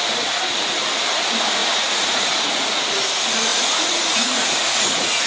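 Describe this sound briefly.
Steady rushing noise of a Tokaido Shinkansen train at the platform, holding an even level throughout.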